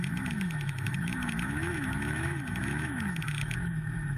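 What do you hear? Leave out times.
Yamaha snowmobile with an MCX turbo kit running hard through deep snow, its engine pitch rising and falling again and again as the throttle is worked.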